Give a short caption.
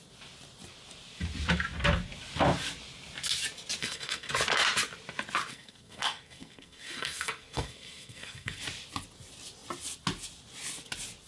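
Hands kneading and shaping bread dough on a floured wooden chopping board: soft pats, knocks and rubbing.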